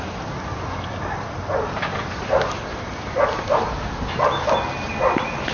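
Domestic cats meowing: a run of short meows coming quickly one after another from about two seconds in.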